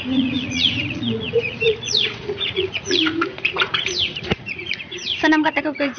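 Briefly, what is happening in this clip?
Young chickens peeping over and over, each call a quick falling note, with lower calls mixed in.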